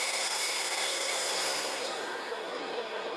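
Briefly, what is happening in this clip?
Virgin Trains Class 390 Pendolino electric train standing at a platform and pulling out, with a steady electrical hum throughout.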